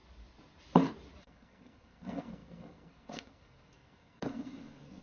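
Padded carry bag being lifted out of its cardboard box and set down on a table: one sharp knock about half a second in, then softer thumps and a click as gloved hands handle the bag.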